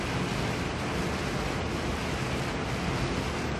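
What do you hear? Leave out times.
Steady rain falling over a city: an even, dense hiss with a low rumble underneath.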